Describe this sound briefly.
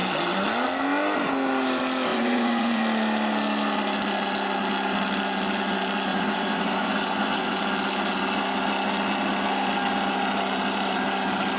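Chevrolet 400 drag car in a burnout.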